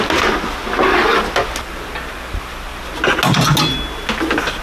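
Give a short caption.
Handling noises of a work light and gear being put away at a toolbox.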